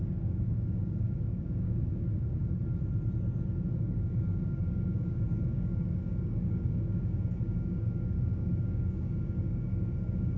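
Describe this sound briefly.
Steady deep cabin roar of a Boeing 777-200ER in flight, heard from a window seat over the wing: its Rolls-Royce Trent 892 engines and the airflow over the fuselage.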